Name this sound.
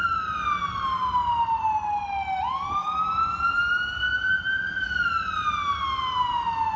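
ambulance siren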